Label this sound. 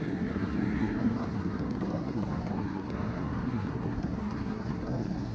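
aircraft motor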